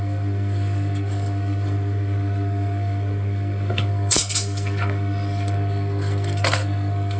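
Scissors snipping the centre notch in the fabric: one sharp metallic snip about halfway through and a fainter click a couple of seconds later, over a steady low electrical hum.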